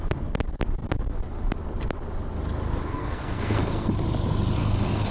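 Livewell aerator pump on a bass boat switched on. After a few sharp clicks, a steady pump hum and a hiss of water spraying into the livewell build up from about two and a half seconds in.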